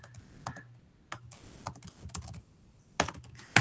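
Typing on a computer keyboard: a run of irregular key clicks as a short terminal command is typed, with two louder keystrokes near the end.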